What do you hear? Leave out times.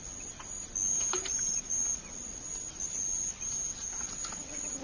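Insects chirring in marsh vegetation: a steady high-pitched buzz with a quick pulsing note beneath it, and a few faint clicks.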